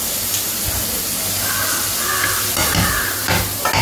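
Grated carrot frying in oil in a pan with a steady sizzle while a spatula stirs it. In the last second and a half, about five sharp knocks come from the spatula striking the pan.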